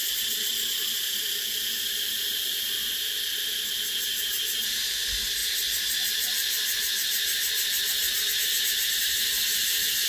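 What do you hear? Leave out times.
Cicadas buzzing in chorus: a steady, high, rapidly pulsing drone.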